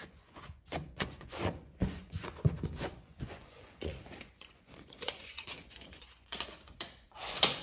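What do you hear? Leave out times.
Hand work on a carpet runner and wooden stairs.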